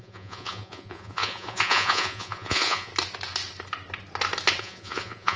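Thin clear plastic clamshell fruit container being handled and pried open: rapid crackling and clicking of the plastic, in two dense spells, about one and a half seconds in and again about four and a half seconds in.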